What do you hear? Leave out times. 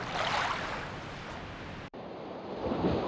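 Beach surf washing in, with wind buffeting the microphone. It is a steady rush that swells and eases, with abrupt jumps a few times.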